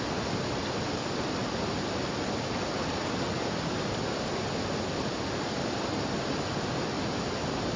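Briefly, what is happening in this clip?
Steady, loud rush of a small waterfall pouring over rocks into a river pool, unbroken throughout.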